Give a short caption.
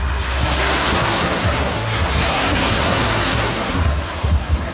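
Sea waves breaking and washing up the beach in the shallows.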